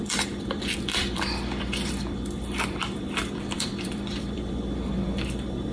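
Silicone mold being flexed and peeled off a cured resin square: a few short, sharp crackles and clicks, spaced irregularly, the clearest about a second in.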